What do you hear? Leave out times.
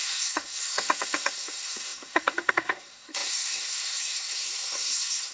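Angle grinder with a diamond blade wet-cutting a granite countertop, a steady hiss with its motor pitch wavering under load.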